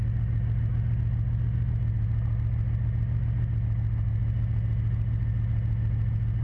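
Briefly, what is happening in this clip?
Bugatti Veyron 16.4 Grand Sport's quad-turbo W16 heard at the exhaust tip.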